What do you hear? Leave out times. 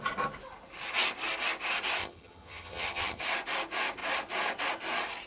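Hand scrubbing and scraping on the rusty underbody of a Mazda MX-5 NBFL, to clean off dirt and rust before anti-rust treatment.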